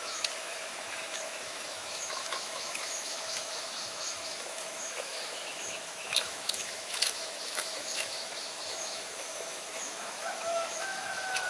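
Countryside ambience: a faint steady hum, a high chirp repeating at an even pace, and a bird calling near the end, with a few sharp clicks of eating in the middle.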